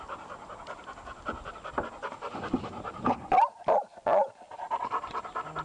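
Cocker spaniel panting rapidly and rhythmically, broken by three short, louder sounds about three and a half seconds in.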